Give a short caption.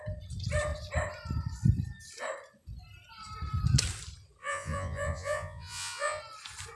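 Repeated dog barks and yips, short sharp calls coming over and over.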